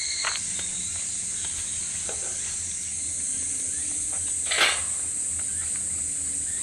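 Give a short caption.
Steady high-pitched chorus of insects chirping.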